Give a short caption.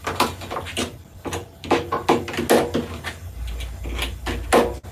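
Grooming scissors snipping in quick, irregular clicks as a Persian cat's long coat is trimmed, with a few louder knocks of tools against the grooming table.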